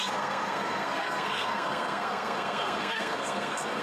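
Steady stadium crowd noise under a televised football match, with a brief rising whistle near the start.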